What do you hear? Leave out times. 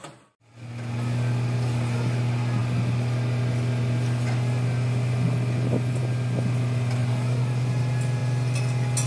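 Kato SR250SP rough-terrain crane's diesel engine running at a steady speed: a loud, even drone.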